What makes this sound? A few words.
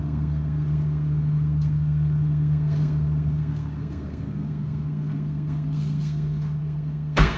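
door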